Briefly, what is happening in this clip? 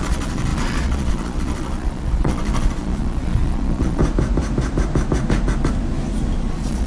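Chalk pastel pencils scratching faintly on toned paper in short, irregular strokes.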